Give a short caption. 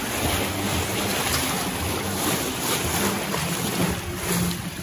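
Rushing, churning water of a raft ride's concrete channel around a moving round raft, a steady loud wash with wind buffeting the microphone.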